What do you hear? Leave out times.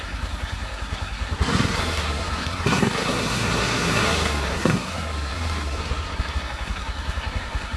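Polaris Sportsman 500 ATV's single-cylinder four-stroke engine idling with an even, rapid exhaust pulse.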